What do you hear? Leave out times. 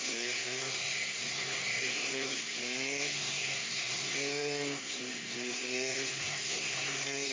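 Blade Alpin 520 two-stroke brushcutter mowing tall grass with a metal blade, its engine speed rising and dipping over and over as the blade bites into the grass.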